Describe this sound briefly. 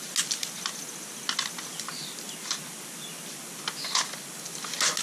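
Thin black plastic nursery cell packs crackling and clicking as annual transplants are squeezed out of them.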